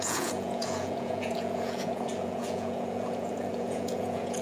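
A person slurping noodles from soup: one loud slurp about a quarter second in, then smaller, fainter mouth sounds. A steady low hum runs underneath.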